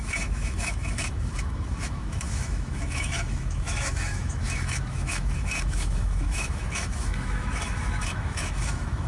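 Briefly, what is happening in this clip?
Grass and weeds rustling and scraping in many short, irregular strokes as someone pushes along a narrow path through them, over a steady low rumble.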